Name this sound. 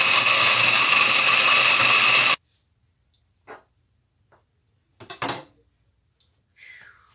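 blender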